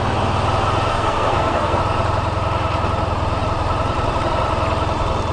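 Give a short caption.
Honda VFR1200X Crosstourer's V4 engine running steadily at low, even revs.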